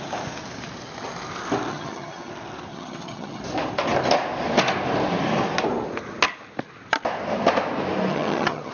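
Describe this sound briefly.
Skateboard wheels rolling on rough asphalt, with repeated sharp clacks of the board popping and landing as tricks are done.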